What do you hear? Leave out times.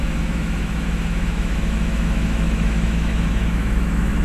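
Steady low engine and road rumble heard inside a moving minibus cabin.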